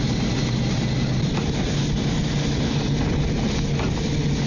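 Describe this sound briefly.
Engine of a Barbos motorized ice tow (motodog) running steadily at travel speed, towing a sled over snow and ice, with a constant low drone and a hiss of wind and snow.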